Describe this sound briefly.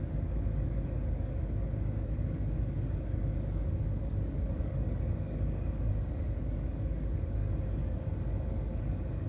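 Steady low rumble of a ship's engine, with a constant droning hum that does not change.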